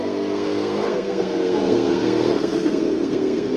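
A motor vehicle engine running steadily, its pitch shifting about one and a half seconds in and growing a little louder.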